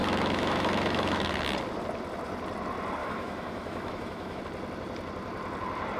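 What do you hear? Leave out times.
A car's engine and road noise, heard from inside the cabin while driving slowly.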